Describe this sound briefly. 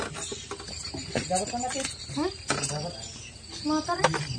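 Steady high-pitched insect drone from crickets.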